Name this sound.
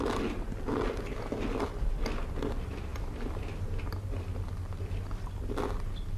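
chewing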